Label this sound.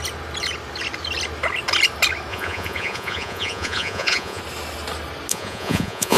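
budgie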